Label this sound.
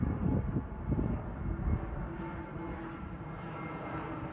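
engine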